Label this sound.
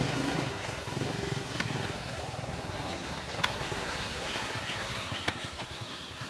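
engine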